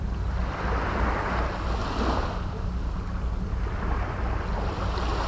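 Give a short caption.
Small waves breaking and washing up a sandy, pebble-strewn shore.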